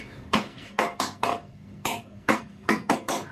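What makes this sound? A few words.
kitchen utensils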